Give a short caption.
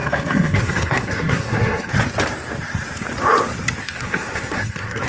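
Mountain bike descending a loose, dry dirt trail: tyres rolling and sliding on the dirt, with frequent knocks and rattles from the bike over roots and bumps.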